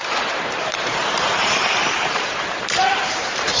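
Steady ice hockey arena crowd noise, with two sharp cracks from play on the ice, about a second in and near three seconds.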